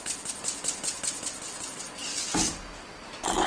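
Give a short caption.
Sesame seeds ground in a suribachi, a grooved ceramic mortar, with a wooden pestle.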